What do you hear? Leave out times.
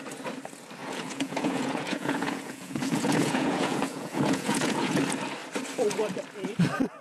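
Full-suspension mountain bike (Yeti SB4.5) ridden slowly over rocky ledges, its tyres, chain and frame giving irregular clicks, rattles and knocks.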